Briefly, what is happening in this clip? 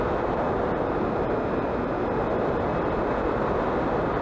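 Onboard audio from a flying RC delta wing in flight: a steady rush of wind over the airframe and microphone, with the fainter hum of its Emax 1200kv brushless motor and propeller, which shifts up and down in pitch now and then.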